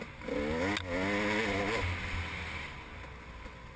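Dirt bike engine revving hard under throttle, its pitch rising and falling, with a single sharp knock about half a second in; after a couple of seconds the engine drops back to a quieter, lower run.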